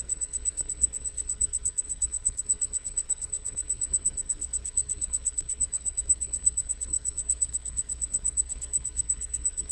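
Steady low electrical hum with a faint high-pitched whine that pulses rapidly, from an idle CB radio station with no traffic coming through.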